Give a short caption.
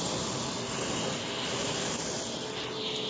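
Shark Rotator Powered Lift-Away upright vacuum running with a steady motor whine while its nozzle sucks up crushed, stale tostada shell pieces from carpet. The rush of air rises and falls in pitch as the nozzle moves into and out of the pile.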